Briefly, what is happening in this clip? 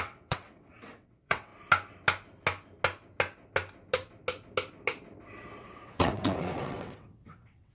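Hammer blows on a Holden V8 pushrod used as a drift, driving the layshaft out of a Holden M20/M21 four-speed gearbox case.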